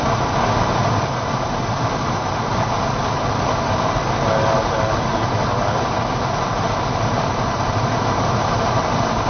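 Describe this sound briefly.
Steady wind and road noise of a car driving at highway speed with its top down, with the engine and tyres running underneath.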